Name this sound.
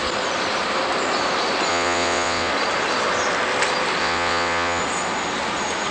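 birds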